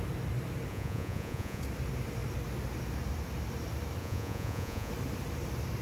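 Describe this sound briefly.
Steady low drone of a cargo ship's engines on deck while the ship is under way.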